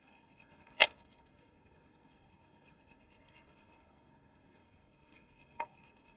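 Gram flour being sifted through a hand-held metal sieve: a faint scratchy rustle, with one sharp tap about half a second in and a lighter tap near the end.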